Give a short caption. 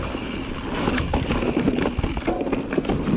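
Pivot Mach 5.5 full-suspension mountain bike riding a dirt singletrack: tyres rolling over earth and dry leaves, with small knocks from the bike and wind rushing over the camera microphone.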